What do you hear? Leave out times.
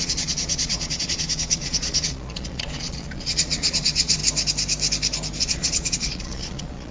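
Small grub screws rubbed back and forth by hand on sandpaper to grind their ends flat.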